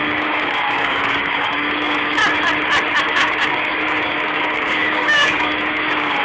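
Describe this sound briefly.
Handheld electric dog-grooming tool running steadily.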